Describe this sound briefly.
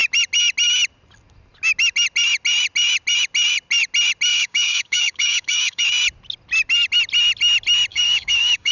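Osprey calling close to the microphone.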